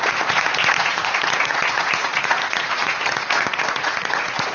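Audience applauding: many people clapping in a dense, steady patter that eases slightly near the end.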